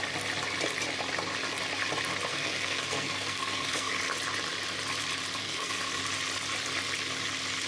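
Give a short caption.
Cubes of pork belly browning in hot oil in a stainless steel pot: a steady, dense sizzle full of fine crackles and pops, with a faint low hum beneath.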